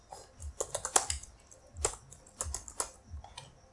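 Typing on a computer keyboard: keys struck in short irregular runs with brief pauses between them.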